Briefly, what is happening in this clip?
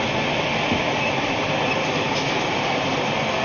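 Toilet paper production line running: conveyors and roll-handling machinery make a steady mechanical noise.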